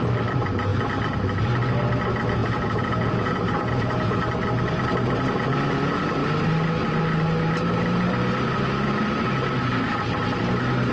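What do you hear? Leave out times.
Street Stock race car's engine heard from inside the cockpit on a dirt speedway, loud and continuous. Its pitch rises and falls again and again as the throttle comes on and off. A steady high whine runs over it.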